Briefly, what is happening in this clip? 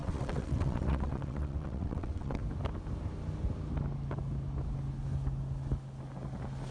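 Powerboat engine running steadily at speed, its pitch stepping slightly a few times, with wind buffeting the microphone and the hull knocking through choppy water.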